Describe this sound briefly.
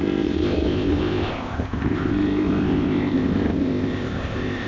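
Husqvarna dirt bike engine running under way, its revs rising and falling again and again with the throttle, with wind noise over the microphone.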